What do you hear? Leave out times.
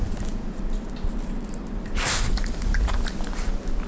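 A raccoon chewing insects close to the microphone: many small wet clicks and smacks from its mouth.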